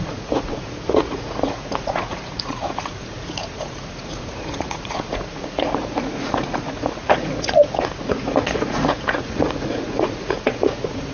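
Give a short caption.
Close-miked chewing and biting of a mouthful of fried fish, rice and raw greens such as kenikir leaves: irregular crisp crunches and wet mouth clicks.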